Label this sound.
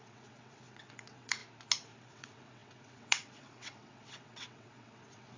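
flint knapping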